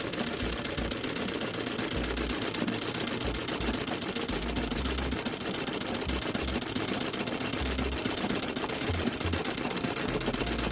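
Straight-stitch sewing machine running steadily at speed, its needle clattering rapidly and evenly as it sews free-motion embroidery fill stitches.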